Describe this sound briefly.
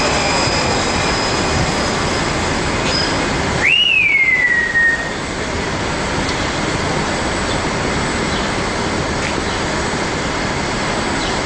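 Gantry crane machinery running steadily.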